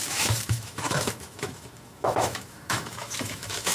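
Plastic shrink wrap torn and crinkled off a hobby box of trading cards, then the cardboard box opened and the foil packs handled: a handful of scattered rustles and crackles, the loudest a little past halfway.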